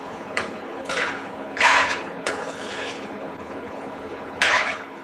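A spatula stirring thick bean curry in a non-stick kadai, scraping and knocking against the pan a handful of times, over a steady low hum.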